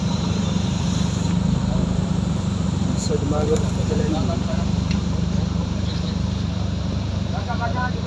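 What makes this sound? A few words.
vehicle engine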